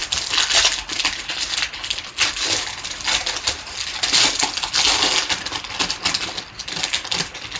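Foil wrapper of a trading card pack being torn open and crinkled by hand, a dense run of crackles and rips that stops near the end.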